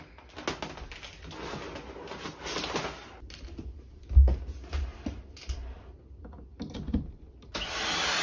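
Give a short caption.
Scattered knocks, clicks and thumps as a corded stick vacuum cleaner is picked up and handled.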